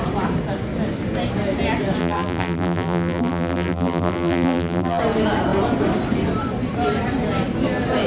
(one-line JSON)
{"title": "Montreal: Berri-UQAM bus terminal - Berri-UQAM bus terminal", "date": "2009-02-22 06:00:00", "description": "equipment used: Zoom H2", "latitude": "45.52", "longitude": "-73.56", "altitude": "27", "timezone": "America/Montreal"}